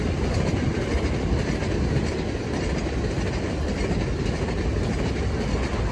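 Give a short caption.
Covered hopper cars of a potash freight train passing at about 60 mph: a steady rumble and clatter of steel wheels on rail.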